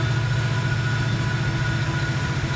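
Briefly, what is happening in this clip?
Loaded coal train rolling across a steel trestle: a steady low rumble from the cars and diesel locomotives.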